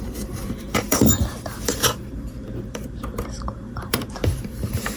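Precision screwdriver and a slim metal tool clicking and tapping against the metal inner frame of an Apple USB SuperDrive while small screws are driven in. The loudest cluster of clicks comes about a second in, another follows about two seconds in, and a few lighter taps come near the end.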